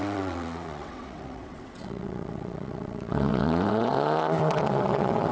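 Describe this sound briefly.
BMW M135i's turbocharged 2.0-litre four-cylinder revved repeatedly while stationary, the engine note rising and falling with each blip.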